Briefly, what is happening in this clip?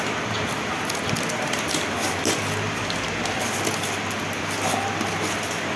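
Cardboard parcel being handled and pried open by hand, a pencil pushed under its tape: scattered scrapes, rustles and crinkles of cardboard, with a few sharper clicks and snaps.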